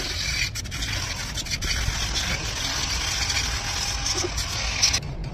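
A steady hiss that cuts off suddenly about four and a half seconds in, over a low, steady rumble.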